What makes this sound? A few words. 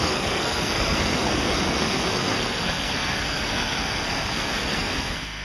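floodwater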